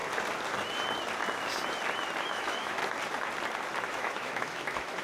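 Audience applauding: dense, steady clapping from a crowd that thins out near the end.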